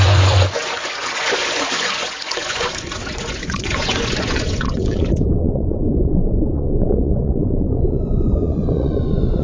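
A small garden waterfall splashing into a koi pond, with a steady low hum that cuts off about half a second in. The splashing stops abruptly about halfway through, leaving a low underwater rumble, and whale calls gliding slightly downward come in near the end.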